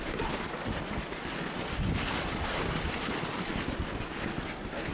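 Mountain bike riding down a snowy, icy trail: wind buffeting the microphone, with the bike rattling and knocking over bumps, the hardest knock about two seconds in.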